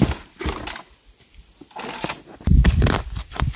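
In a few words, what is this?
knocks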